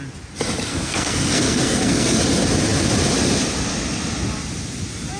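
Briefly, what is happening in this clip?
Ocean surf breaking and washing up a sand beach in rising and falling surges.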